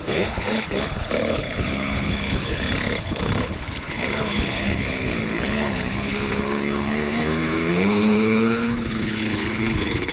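Kawasaki KX85 two-stroke single-cylinder engine running on its freshly rebuilt top end, revving up and down as the bike rides off. Its pitch climbs long and high about seven and a half seconds in, then eases off and the sound fades as it pulls away.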